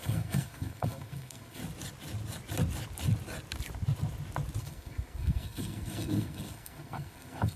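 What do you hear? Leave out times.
A knife scraping and tapping on a plastic cutting board as it is worked under the skin of a flathead fillet. Irregular sharp clicks and dull low thuds come throughout.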